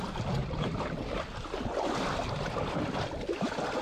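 Water splashing and sloshing at the surface as a hooked stingray flaps beside the boat: an uneven wash of splashing with short spikes through it.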